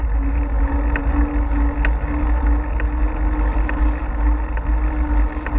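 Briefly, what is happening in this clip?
Wind buffeting the microphone of a bike-mounted action camera while riding, with tyre and road noise and a steady hum running underneath. Occasional light clicks and ticks from the bike or mount over bumps.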